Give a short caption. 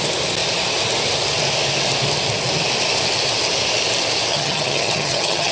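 OO gauge model passenger trains running on the layout track: a steady rushing rumble of wheels and motors.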